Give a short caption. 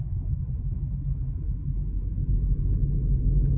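Steady low road and engine rumble heard inside a moving car's cabin.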